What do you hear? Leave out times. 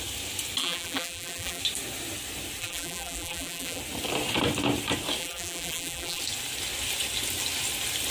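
Corn fritters sizzling steadily in hot oil in a cast-iron skillet. Metal tongs and a spoon click against the pan now and then.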